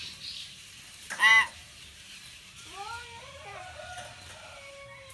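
Common hill myna giving one loud, short call about one and a half seconds in, followed by a quieter run of gliding, whistled notes from about three seconds in.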